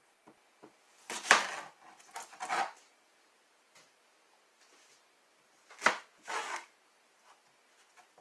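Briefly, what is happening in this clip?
Chef's knife cutting a red onion on a cutting board: a few separate cuts.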